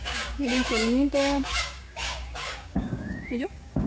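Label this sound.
goose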